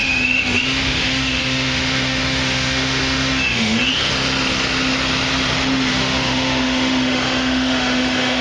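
Duramax diesel pickup engine held at high, steady revs under full load as the truck drags the pulling sled, with a high steady whine over the drone. The revs dip briefly and recover about four seconds in.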